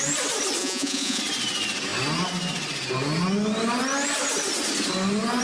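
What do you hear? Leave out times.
A car engine revved repeatedly, its pitch climbing and dropping with each rev.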